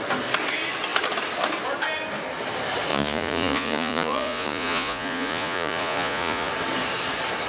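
Battery-powered hydraulic rescue tool working a car's front fender to open up the door hinge. The tool's motor runs, steadier in the second half, under repeated sharp cracks and creaks of bending sheet metal.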